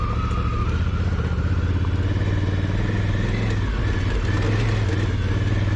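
Honda Africa Twin CRF1000L's parallel-twin engine running steadily at low, even revs as the motorcycle is ridden over rough dirt trail, with a brief dip about two-thirds of the way through.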